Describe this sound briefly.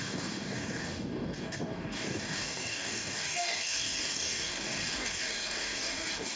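An M62 diesel locomotive and its passenger coaches rolling past on arrival. The steady rumble and clatter of the wheels runs throughout, with high squealing from wheels and brakes as the train slows.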